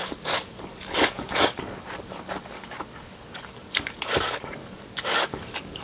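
Close-miked eating of Indomie Mi Goreng stir-fried instant noodles: noodles taken into the mouth and chewed, with about five short, sharp mouth noises among quieter chewing.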